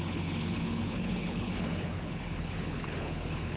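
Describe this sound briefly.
A steady low engine hum running throughout, over a haze of outdoor noise.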